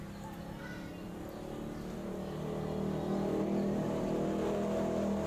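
A motor vehicle's engine approaching and passing close by, growing steadily louder to a peak near the end.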